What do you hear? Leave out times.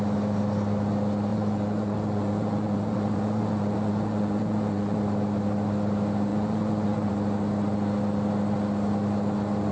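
Airplane engines droning steadily in flight, heard from inside the passenger cabin: a constant loud low hum with no change in pitch.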